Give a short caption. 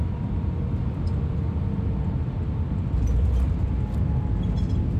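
Cabin sound of an Airbus A319 landing: steady jet-engine hum and airflow rumble with two faint steady engine tones.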